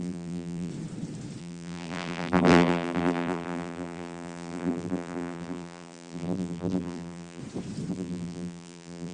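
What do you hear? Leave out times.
Thunderstorm.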